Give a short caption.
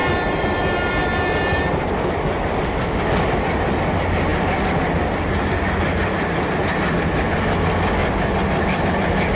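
WDM-3A ALCo diesel-electric locomotive with its 16-cylinder ALCO 251 engine chugging steadily under power as it hauls an empty passenger rake past, with a deep rumble and the wheels clacking over the rail joints.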